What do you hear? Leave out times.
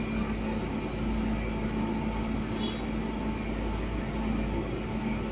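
Asphalt paver finisher's diesel engine running steadily, a constant low drone. A few faint short high chirps sound over it.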